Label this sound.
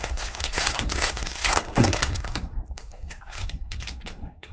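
card packaging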